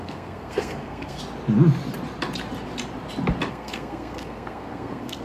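Close-up chewing and mouth sounds of a person eating grilled chicken, with scattered small clicks from fingers picking at the meat on the plate. A short low voiced sound comes about one and a half seconds in.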